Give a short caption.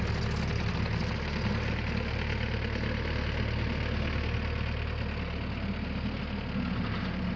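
Yanmar T175-1 tracked skid steer's four-cylinder diesel engine running.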